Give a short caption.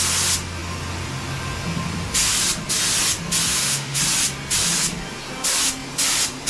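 Eastwood Concours Pro HVLP spray gun with a 2.0 mm tip spraying metal-flake intercoat in short trigger pulls.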